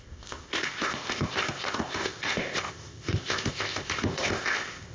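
Tarot cards being shuffled by hand: a quick run of short papery taps and slaps that starts about a second in and stops near the end.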